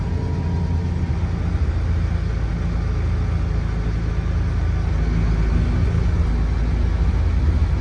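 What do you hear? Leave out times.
Dennis Trident double-decker bus's diesel engine running hard under load, heard from inside the saloon.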